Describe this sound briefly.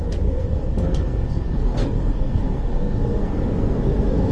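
Steady low rumble and hum inside a double-deck electric train carriage, the onboard ventilation and equipment running, with faint voices in the background.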